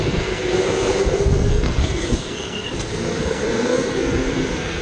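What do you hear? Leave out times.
Electric go-kart heard from on board.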